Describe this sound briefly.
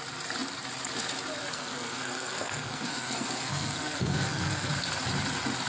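Raw potato sticks frying in hot oil in a stainless steel pot, a steady sizzle and bubbling.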